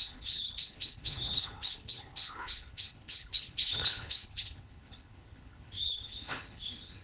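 A hand-fed nestling songbird begging for food: a fast run of high, repeated chirps, about five a second, that stops about four seconds in, followed by a few softer chirps.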